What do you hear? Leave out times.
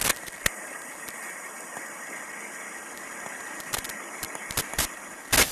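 Creek water, swollen and muddy after heavy rain, rushing steadily out of a road culvert pipe.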